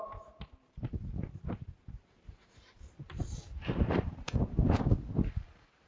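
Irregular rustling and soft knocks close to a clip-on microphone as the wearer moves about, with a few sharp clicks.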